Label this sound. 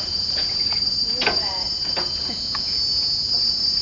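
insects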